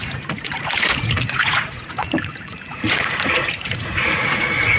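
Wet fishing net hauled hand over hand into a small boat, with water dripping and splashing off it and scattered knocks against the hull.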